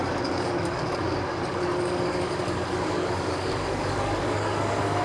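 John Deere 8335R tractor's diesel engine running steadily while the 24-row planter's fans start up: a steady hum, with a whine that slowly rises in pitch from about halfway in as the fans spin up.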